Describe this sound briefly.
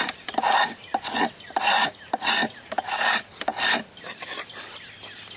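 Steel spokeshave cutting shavings from a wooden hammer handle held in a shaving horse.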